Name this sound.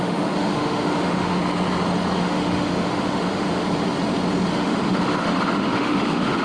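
helicopter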